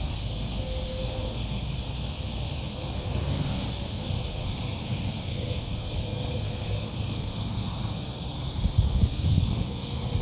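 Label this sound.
insects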